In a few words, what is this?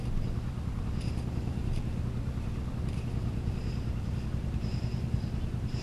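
boat engine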